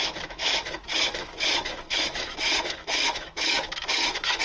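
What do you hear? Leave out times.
Gouge shaving the face of a jacaranda plate turning on a spring pole lathe.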